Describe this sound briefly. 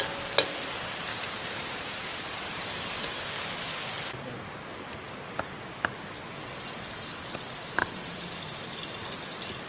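Leafy greens sizzling in a hot iron wok.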